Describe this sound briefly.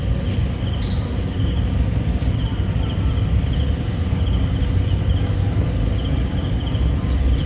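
Insects chirping in a steady, regular pulsing rhythm over a low outdoor rumble.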